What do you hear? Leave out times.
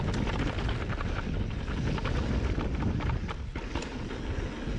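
Mountain bike riding fast down a rough dirt trail: wind on the microphone and tyre rumble over the ground, with rattling clatter from the bike over the bumps.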